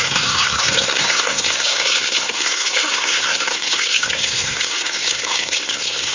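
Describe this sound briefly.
A steady, fine crackling hiss like trickling water.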